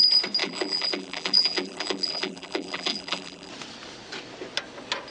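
Hand ratchet wrench clicking quickly, about five clicks a second, as a large nut is run down on the threaded rod of a tow truck's underlift crossbar at a truck's front towing pins. The clicking stops about three seconds in, followed by a few separate metal clicks and knocks.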